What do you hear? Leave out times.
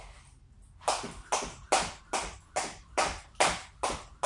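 Skipping rope on a rubber gym mat.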